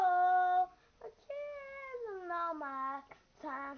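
A child singing long held notes, each sliding down in pitch. One note ends about half a second in, a longer one runs from about a second and a half to three seconds in, and a short one comes at the end.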